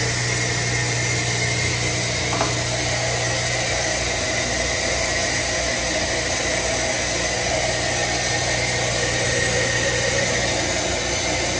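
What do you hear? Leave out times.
1984 Mansfield Imperial toilet finishing its flush.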